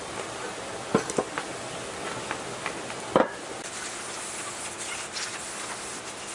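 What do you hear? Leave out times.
Metalworking on steel parts: quick rasping strokes with rapid small clicks on a rusty steel pipe.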